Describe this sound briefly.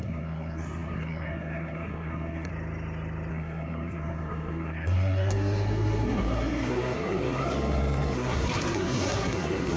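Diesel engine of an Alexander Dennis Enviro200 single-decker bus idling steadily, heard from inside the passenger saloon.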